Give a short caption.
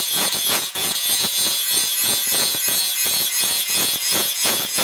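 Electric angle grinder with an abrasive disc grinding a steel chisel blade: a steady, gritty grinding hiss with fast rasping pulses as the disc works the metal.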